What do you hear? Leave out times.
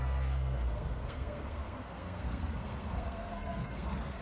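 A motor vehicle's engine running close by, a steady low drone with a faint whine that slides up and falls back.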